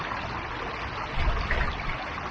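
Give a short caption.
Small river's water trickling steadily, with repeated short low thumps and rustles close to the microphone.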